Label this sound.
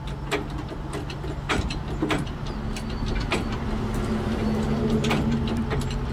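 winch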